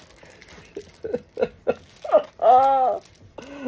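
Light rustling of a plastic-wrapped diamond-painting canvas being unfolded, then short bursts of soft laughter from a woman. A drawn-out voiced sound, rising then falling in pitch, comes about two and a half seconds in.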